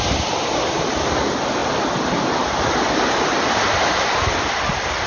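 Ocean surf washing up the beach, a steady rush that swells in the middle and eases near the end, with wind buffeting the microphone.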